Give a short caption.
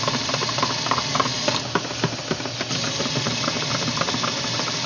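Hot tap water running from a kitchen faucet into a plastic cup and splashing in a stainless steel sink, while a spoon stirs a flour-and-water thickener in the cup, with light clicks of the spoon against the cup.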